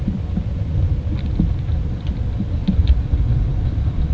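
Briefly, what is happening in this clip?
Drift trike rolling downhill on wet asphalt: a low, uneven rumble of the wheels on the road.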